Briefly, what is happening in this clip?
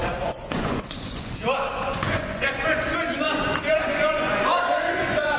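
Basketball dribbled on a hardwood gym floor, heard as repeated thuds, with players' voices calling across the court.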